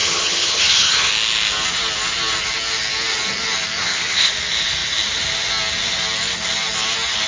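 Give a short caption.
Motorised microneedling pen (SkinPen) buzzing steadily as its needle cartridge is worked over the skin, punching micro-channels.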